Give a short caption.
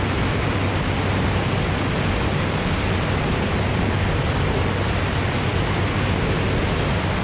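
Steady rush of wind over a camera mounted on the outside of a single-engine light aircraft in cruise, with the engine and propeller's low, even drone underneath.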